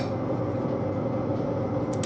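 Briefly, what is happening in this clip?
Scattered light metallic clinks and taps from hand tools against a lathe steady rest while its fingers are being adjusted.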